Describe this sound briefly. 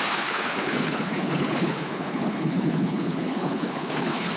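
Sea waves breaking and washing up a shingle beach.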